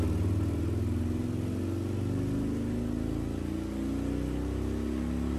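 A Harley-Davidson trike's 103-cubic-inch V-twin, on a modified exhaust pipe, pulls under load on a chassis dyno. It swells in loudness at the start, then climbs steadily in pitch as it revs up through a dyno run.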